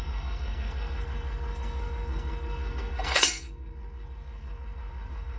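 Diesel locomotive engine idling close by: a steady low rumble with a regular throb. About three and a half seconds in there is a brief hissing burst.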